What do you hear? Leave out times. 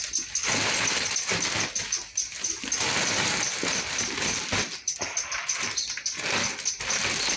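Clear plastic bag crinkling and chopped straw rustling in irregular bursts as the bag is shaken open and packed with straw by hand.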